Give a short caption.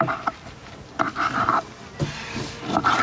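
Knife chopping tomatoes on a wooden cutting board: irregular sharp knocks of the blade on the board, with short pitched calls in the background between the strokes.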